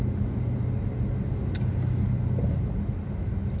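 Steady low drone of a Dodge Challenger R/T's V8 and road noise heard inside the cabin while cruising, with one faint click a little under two seconds in.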